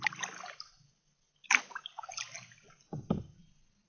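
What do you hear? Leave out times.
Kayak paddle strokes in shallow water: the blades dip and splash, with water trickling and dripping off them between strokes.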